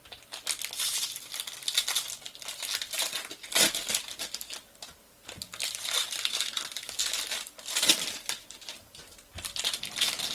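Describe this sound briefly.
Foil baseball-card pack wrappers crinkling and tearing as they are ripped open by hand.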